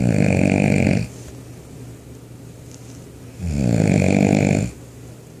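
A person snoring loudly, like a chainsaw: two long snores, each about a second and a quarter, the first at the start and the second about three and a half seconds later.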